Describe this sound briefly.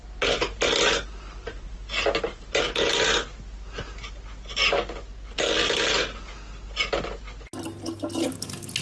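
A cat pawing at a stainless steel bowl on a wooden floor, the metal bowl clattering in a dozen or so irregular bursts.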